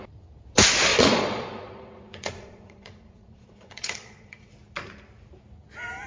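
One suppressed shot from a 6.5 Creedmoor bolt-action rifle about half a second in, a sharp crack with a reverberating tail, fired through a Nomad Hunter L suppressor. A few light clicks follow as the bolt is worked, and a faint wavering whine comes near the end.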